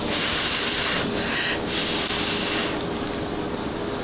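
Two breathy puffs of air from a person, about a second apart in the first half, over a faint steady hum.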